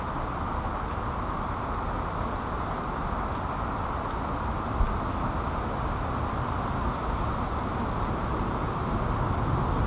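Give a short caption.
Amtrak Cascades Talgo passenger trainset passing at speed.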